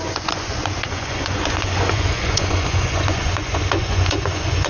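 Wood fire crackling in the brick firebox of a homebuilt smoker: irregular sharp pops and snaps over a low steady rumble.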